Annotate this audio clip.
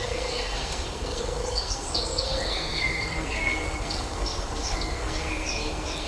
Soundscapes > Nature
Two Turtle Doves (Bedgebury Forest)
📍 Bedgebury Pinetum & Forest, England 12.05.2025 9.45am Recorded using a pair of DPA 4060s on Zoom F6
birds, birdsong, field-recording, forest, nature, spring, turtle-doves